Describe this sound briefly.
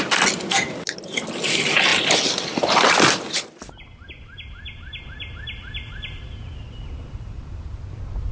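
Homemade bow saw, a steel blade on a bent green-wood frame, cutting through dead wood in quick repeated strokes.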